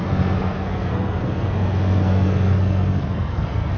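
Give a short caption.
Large diesel engine idling steadily with a low hum, the concrete boom pump truck's engine kept running.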